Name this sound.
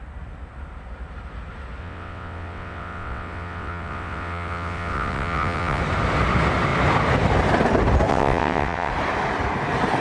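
steam train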